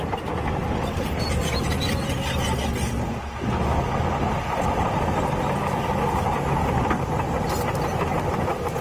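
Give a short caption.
Diesel engines of heavy earthmoving machinery running steadily.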